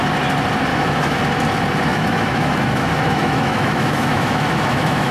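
Tourist boat's engine running steadily under way: an unbroken drone heard inside the enclosed passenger cabin.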